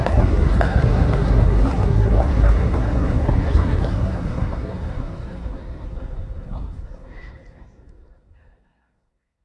Tram in the Grote Halstraat
Tram, cycles and some pedestrians passing. Recorded in the Grote Halstraat in Den Haag (The Hague).
Zoom H2 recorder with Sound Professionals SP-TFB-2 binaural microphones.
The Hague, The Netherlands, 8 October 2009, 20:02